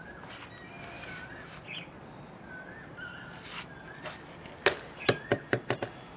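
A plastic plant pot knocked down on a stone floor, about six quick knocks near the end, to settle the soil around freshly planted rain lily bulbs. A small bird chirps repeatedly in the background, short rising-and-falling notes every half second or so.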